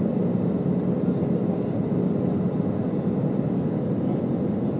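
Steady jet airliner cabin noise at a window seat over the wing: the even rush of engines and airflow, with a low steady hum underneath.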